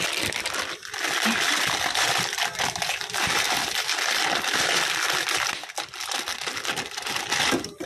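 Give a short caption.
Plastic instant-noodle packet crinkling as it is handled, with dense rustling and small clicks.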